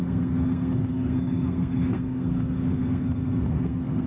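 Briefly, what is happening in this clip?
Ferry's engines running with a steady, loud low drone and a constant hum, heard from inside the passenger cabin.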